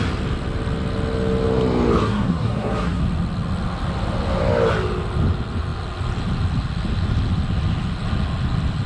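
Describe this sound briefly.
Motor vehicles passing one after another over a constant low rumble of wind on the microphone, each engine note falling in pitch as it goes by.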